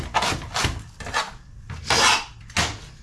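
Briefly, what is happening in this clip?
Kitchen knife chopping onion on a plastic chopping board.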